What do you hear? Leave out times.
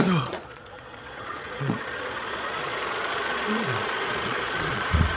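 Two bell-like chime rings.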